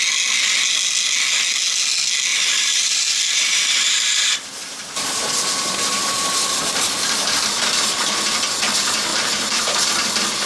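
Steel kitchen knife blade pressed against a large, motor-driven rotating sharpening stone wheel: a loud, even grinding hiss that breaks off about four seconds in. It is followed by quieter, rougher grinding with a faint steady whine and a few light ticks.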